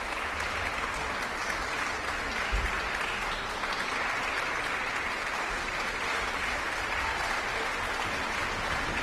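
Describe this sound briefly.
Audience applauding steadily, a continuous even clatter of many hands.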